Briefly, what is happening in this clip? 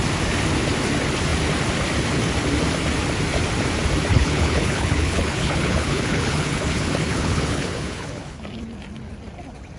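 Wind blowing outdoors.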